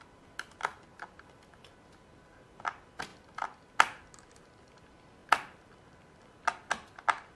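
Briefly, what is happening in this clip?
Irregular sharp clicks and taps of a screwdriver and the plastic housing of an Electrolux ESI4005 steam iron being handled while a screw is taken out.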